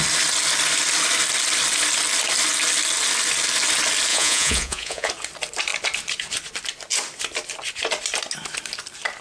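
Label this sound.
hand washing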